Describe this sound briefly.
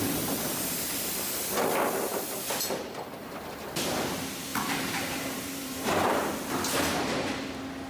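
Sawmill lumber-handling machinery running.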